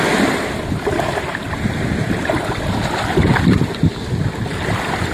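Surf washing up the beach at the water's edge, with wind on the microphone; the wash is loudest right at the start, then settles to a steady hiss.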